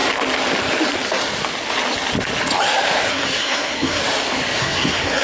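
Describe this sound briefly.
Mountain bike tyres rolling over a rocky dirt trail, with a steady rushing noise and many small clicks and rattles from gravel and the bike.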